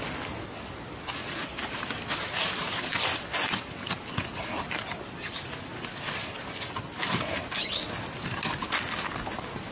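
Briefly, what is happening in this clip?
A steady, high-pitched insect chorus drones without a break. Scattered sharp clicks and knocks of bamboo pieces being handled and fitted together sound over it.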